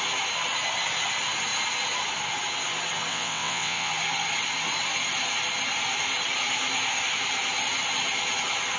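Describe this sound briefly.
Large band sawmill running, its blade sawing red meranti boards with a steady, even noise. A low hum comes and goes a few times.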